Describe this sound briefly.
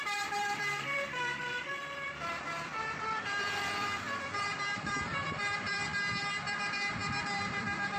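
Telolet horns on Indonesian tour buses, multi-tone air horns playing quick stepped tunes over the engine noise of the passing buses.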